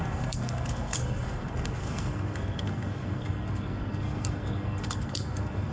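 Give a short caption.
Scattered light clicks and taps over a steady low hum.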